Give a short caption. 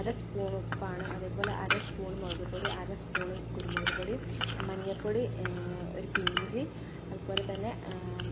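A metal spoon stirring dry ground spices in a ceramic bowl, scraping and clinking against the china over and over.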